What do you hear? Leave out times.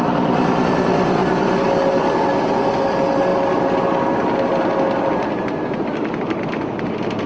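A tractor engine and a Shelbourne Powermix Pro-Express diet feeder running steadily while the feeder's conveyor unloads mixed feed.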